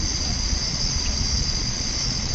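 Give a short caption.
Night insects chirping in a steady, high-pitched chorus, with a low, even background rumble beneath.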